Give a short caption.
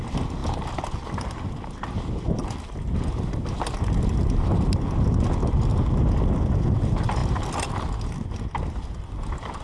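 Mountain bike descending a dry dirt trail, recorded on the rider's GoPro: wind buffeting the microphone over tyre rumble on loose dirt, with clicks and rattles from the bike over bumps.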